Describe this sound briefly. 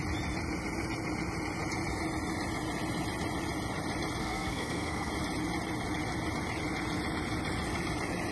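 Fiat 640 tractor's four-cylinder diesel engine running steadily as it drives a wheat reaper cutting the crop, growing steadily louder as it comes closer.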